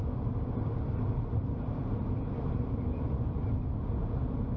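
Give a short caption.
Car driving at speed, heard from its dashcam inside the cabin.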